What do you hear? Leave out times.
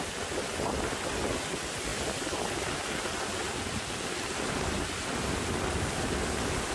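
Extremely heavy monsoon rain pouring down in a loud, dense, steady hiss.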